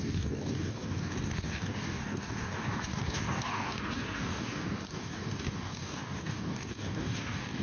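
Wind buffeting the microphone of a phone carried while cycling: a steady low rumble with scattered small crackles.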